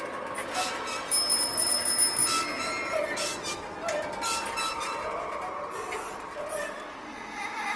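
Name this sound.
tricycle prop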